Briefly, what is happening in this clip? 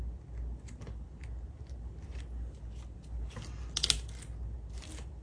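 Origami paper being folded and handled on a tabletop: faint, scattered rustles and small crinkles.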